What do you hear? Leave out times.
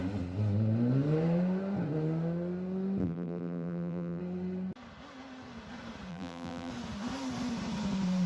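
Rally cars accelerating hard through the gears. The engine note climbs and drops back at each upshift, in several short passes cut one after another.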